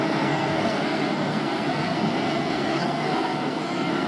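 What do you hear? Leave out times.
Bogowonto passenger train rolling away on the rails, a steady rumble of carriage wheels that slowly fades as it draws off.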